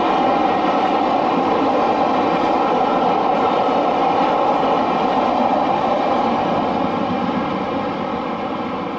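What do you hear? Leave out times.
Steam locomotive hauling a train of Pullman coaches past at speed.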